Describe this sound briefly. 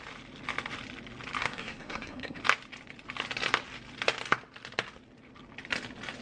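A thin, flexible fiberglass shell and its plastic sheeting crinkling and crackling as they are peeled up by hand off a foam mold, in irregular crackles.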